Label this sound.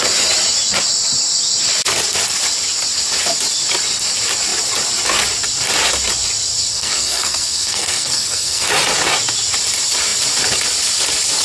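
palm leaves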